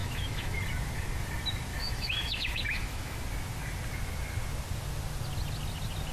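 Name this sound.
turkey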